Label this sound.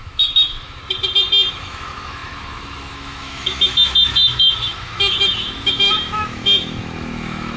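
vehicle horn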